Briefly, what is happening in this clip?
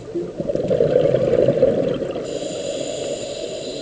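Scuba diver breathing through a regulator underwater, heard through an underwater camera housing.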